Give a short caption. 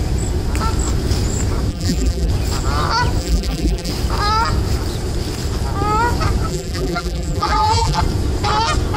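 A flock of Canada geese on the water honking.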